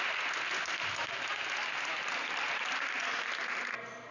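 Spectators applauding in a large hall, a dense clatter of many hands clapping that stops abruptly about four seconds in.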